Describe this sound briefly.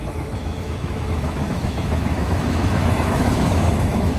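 Boxcars and autoracks of a long freight train rolling past close by: a steady rumble of steel wheels on rail that swells louder several times as the cars go by.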